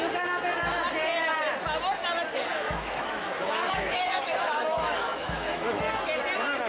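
Several people chattering and calling out to one another in Catalan, telling the walkers to get up on the pavement and keep their distance. Low thumps come about once a second underneath.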